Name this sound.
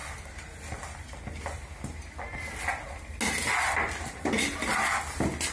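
cooking utensils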